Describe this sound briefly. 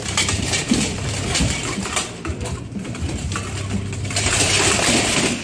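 Steel plate armor clinking and rattling as armored fighters move, with scattered metal knocks.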